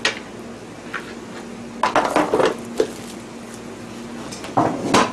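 Scattered clacks and knocks of a cooking utensil against a metal pan, mixed with the handling of a plastic food tub, over a faint steady hum. The sharpest knocks come near the end.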